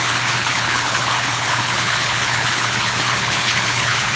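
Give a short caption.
Steady splashing and bubbling of water agitated in a koi holding tub, over a steady low hum.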